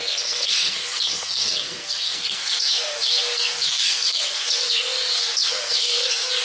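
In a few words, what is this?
birds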